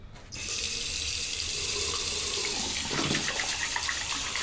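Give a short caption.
Bathroom sink tap running into the basin while a man washes his face over it, the water splashing unevenly.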